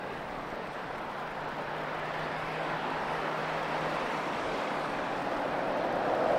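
Road traffic: cars driving past, a steady rush of tyres and engines that grows louder toward the end.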